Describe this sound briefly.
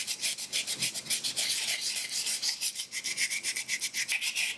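Wet sandpaper rubbed fast and hard over a cast jesmonite terrazzo piece: a quick, even run of scratching strokes.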